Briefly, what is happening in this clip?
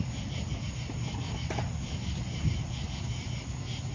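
Crickets chirping in a steady chorus, over a low rumble, with two sharp clicks.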